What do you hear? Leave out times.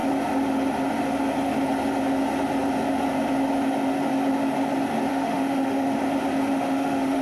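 Glassworking bench torch burning: a steady rushing flame noise with a constant low hum under it.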